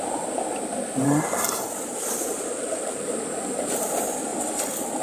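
Shallow, fast-flowing stream rushing steadily over stones and leaves, with a hand stirring the wet leaves and a few faint knocks and rustles.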